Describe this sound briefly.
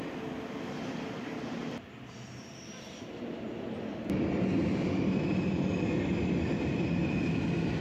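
Passenger train running across a steel truss railway bridge: a loud steady rumble with a faint wheel squeal.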